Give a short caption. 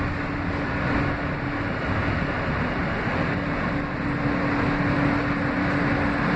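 Inside an R160A subway car running on elevated track.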